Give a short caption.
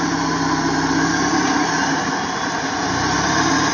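UAZ-469 off-roader's engine running under load as it climbs a muddy bank, its front wheels spinning and throwing dirt.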